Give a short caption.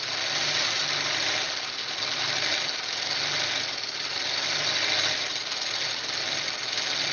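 Sewing machine stitching fabric.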